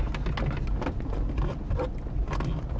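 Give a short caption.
Handling noise from a glass stick thermometer and the camera being moved about: irregular light clicks and taps.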